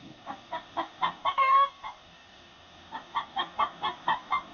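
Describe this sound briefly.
A hen cackling around laying an egg.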